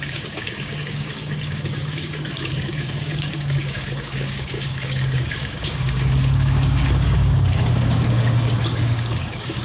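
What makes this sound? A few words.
spear impact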